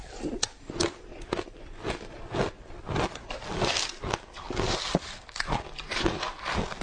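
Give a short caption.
Matcha-dusted frozen ice crunching as it is scraped up with a metal spoon from a plastic tub and bitten and chewed; a dense run of sharp crackles and crunches.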